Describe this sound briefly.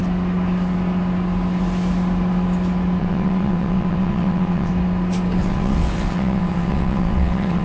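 Aircraft towing tractor's engine running with a steady drone, heard from inside the tractor's cab.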